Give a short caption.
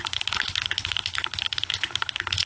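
Continuous fast typing on a Daring Run DR-70F mechanical keyboard with an aluminum plate in a stack mount, HMX Sunset Gleam linear switches, no foam and GMK Olive Noir keycaps.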